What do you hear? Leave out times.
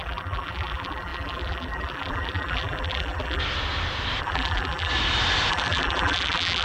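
Jet airliner engines passing close by on landing, a whine falling in pitch as it goes by.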